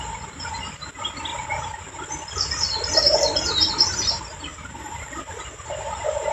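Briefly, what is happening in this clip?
Small songbirds chirping and trilling in the background.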